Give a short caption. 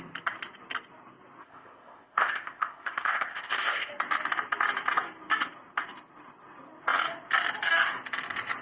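Bursts of rapid clicking and scraping from multimeter test probes being handled and pressed against an amplifier's circuit board and metal chassis, in three clusters.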